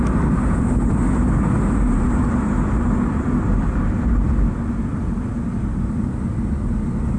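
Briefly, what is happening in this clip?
Nissan Note e-Power under way: steady road and tyre noise with a low drone.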